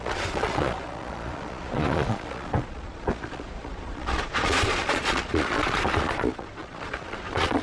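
Handling noises as things are moved about by hand: scattered light clicks and knocks, with brief rustling swishes about one and a half seconds in and again about four and a half seconds in.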